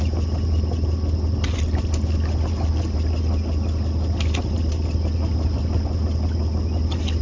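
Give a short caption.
Small boat's motor running at idle, a steady low hum, while the trotline runs over the side roller.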